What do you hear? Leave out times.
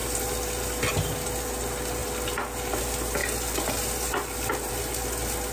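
Sliced onions and garlic sizzling in a pot on an induction cooktop, a steady hiss over a faint hum. A wooden spoon stirs them, knocking and scraping against the pot in scattered sharp clicks.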